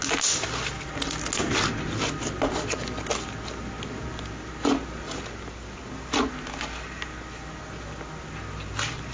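Soft clay-butter slime being pressed, folded and spread by hand on a hard countertop, giving off small sticky clicks and pops. They come thickly for the first couple of seconds, then as a few single pops spaced well apart.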